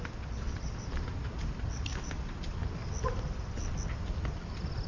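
Outdoor ambience of small animals calling: several high, rapidly pulsed trills and a few short chirps over a low background rumble.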